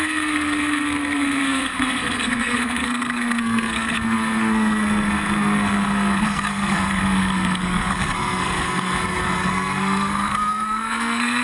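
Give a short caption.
Sport motorcycle's engine heard close to its carbon-fibre end-can exhaust at track speed, with wind and road noise.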